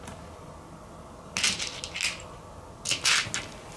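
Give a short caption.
Plastic K'nex rods and connectors clicking and snapping together as they are handled and fitted by hand, in scattered clusters of sharp clicks with short rattles between.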